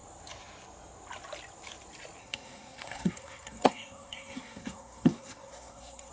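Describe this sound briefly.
Hands splashing and sloshing in shallow river water while rinsing freshwater mussels.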